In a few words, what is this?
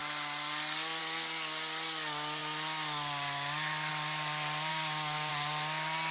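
chainsaw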